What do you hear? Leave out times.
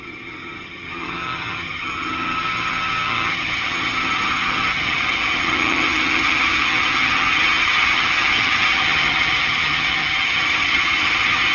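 Honda XR200's air-cooled single-cylinder four-stroke engine under way.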